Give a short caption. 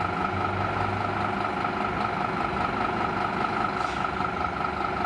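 Scania fire engine idling under a steady, rapidly rippling high tone that does not change pitch.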